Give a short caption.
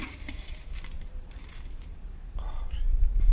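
Tableware being handled: a spoon and crockery clinking and scraping.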